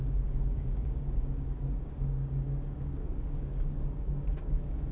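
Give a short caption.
Toyota Rush SUV driving at speed, its engine and tyre noise heard from inside the cabin as a steady low rumble.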